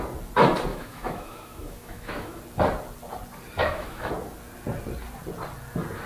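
Footsteps on bare wooden floorboards: a string of dull knocks at irregular spacing, roughly one a second.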